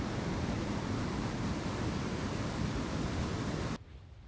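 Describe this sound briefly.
White-water torrent rushing through a rocky gorge below a wooden footbridge: a steady roar.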